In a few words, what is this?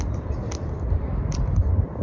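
handling noise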